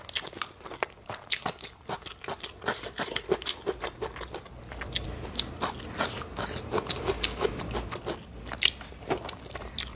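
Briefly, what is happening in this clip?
A person eating close to a clip-on microphone: a dense, irregular run of crisp crunches and wet chewing as food is bitten and chewed.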